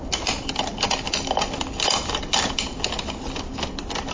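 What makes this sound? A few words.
tapping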